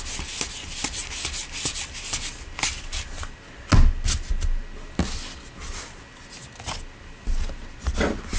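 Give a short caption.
Trading cards, 2019 Topps Allen & Ginter baseball cards, sliding and flicking against each other as a stack is thumbed through one card at a time, a steady run of light rustles and clicks.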